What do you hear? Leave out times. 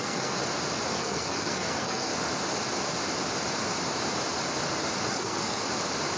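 Waterfall pouring steadily: an even, unbroken rush of falling water.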